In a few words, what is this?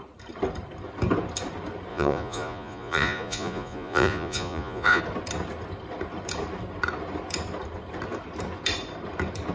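washing machine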